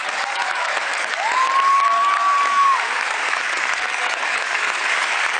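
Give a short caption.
Audience applauding, a dense, steady clapping.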